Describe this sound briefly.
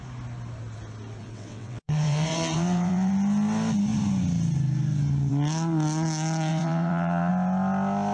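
Rally car engines revving hard as the cars drive a stage, the pitch climbing and dropping back again and again with each gear change and lift. The sound breaks off abruptly between passes where short clips are cut together.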